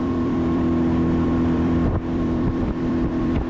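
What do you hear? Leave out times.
Mercury outboard motor running steadily as the boat travels.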